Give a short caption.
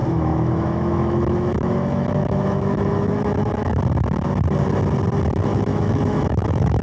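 Supercharged 6.2-litre V8 of a Chevrolet Camaro ZL1 1LE, heard from inside the cabin, running hard on a race track.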